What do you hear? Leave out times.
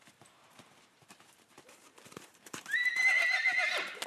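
A young stud colt's hooves thudding irregularly on loose dirt as he moves around the pen.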